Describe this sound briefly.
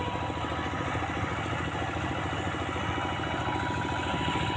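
Two-wheel hand tractor's single-cylinder diesel engine running steadily while the tractor is under way, a fast, even chugging.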